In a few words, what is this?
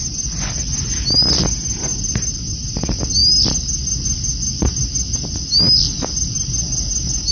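footsteps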